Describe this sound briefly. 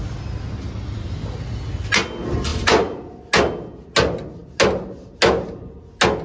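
Hammer blows on metal in a truck-body workshop.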